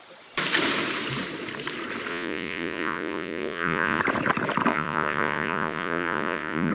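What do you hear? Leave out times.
A few short sharp chirps.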